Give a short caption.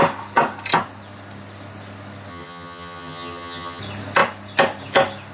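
A heavy cleaver chopping a notch into a green bamboo pole: groups of sharp knocks with pauses between.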